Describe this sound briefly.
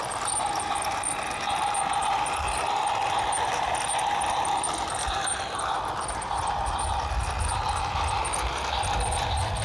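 Battery-powered toy train running around a plastic track: its small motor whirs while the wheels rattle and click over the track.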